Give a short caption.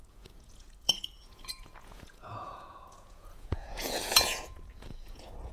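A man chewing a mouthful of spicy instant ramen noodles, a metal fork clinking now and then against a glass bowl.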